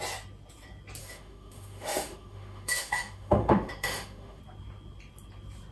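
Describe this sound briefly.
Tableware clatter while eating udon: chopsticks clicking against lacquered bowls and bowls knocked down on a wooden tabletop.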